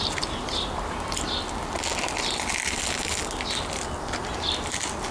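Close eating sounds of a crusty baguette sandwich being chewed and bitten into: the bread crust crackling in small, irregular crunches, most of them about one and a half to two and a half seconds in.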